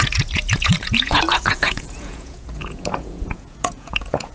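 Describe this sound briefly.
Makgeolli poured into a metal bowl, splashing and gurgling with a pitch that rises as it fills.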